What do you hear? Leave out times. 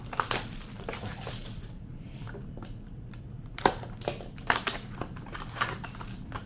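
Plastic wrapping of a trading-card box being torn open and crinkled.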